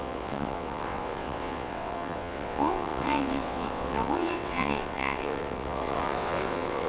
Osaka Station, escalator by baggage lockers - escalator voice
the voice comes from inside an escalator wall, no speaker to be seen. faint thumps of escalator steps. a jumbled space of hundreds passengers voices and announcements in the background. no one pays attention to what the escalator has to say.
近畿 (Kinki Region), 日本 (Japan), 31 March 2013, 18:53